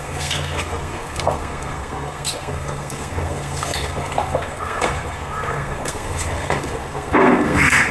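Thick chicken curry with roasted ground coconut bubbling in an open aluminium pressure cooker, with scattered soft pops and clicks over a steady low hum. Near the end a steel spoon stirs and scrapes in the pot.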